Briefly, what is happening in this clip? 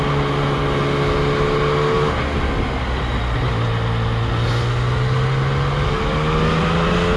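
Yamaha MT-09 SP's inline-three engine pulling under way. Its pitch rises in steps through the gears and drops back on the throttle.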